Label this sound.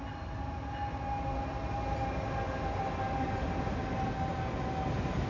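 freight train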